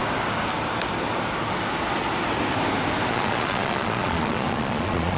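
Steady rushing background noise with one sharp click a little under a second in.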